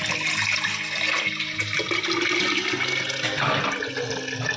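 Thin liquid poured in a steady stream from a blender jar into a glass jar, splashing as the jar fills, with a louder splash about three and a half seconds in.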